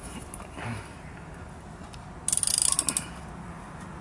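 Ratchet wrench with a 12 mm socket on a motorcycle engine's oil drain plug, its pawl giving a quick run of rapid clicks for under a second about halfway through.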